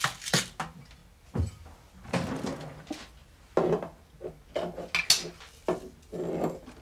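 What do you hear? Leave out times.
Crockery and cutlery being handled at a kitchen counter.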